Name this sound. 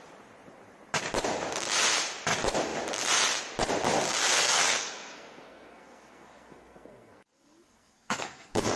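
fireworks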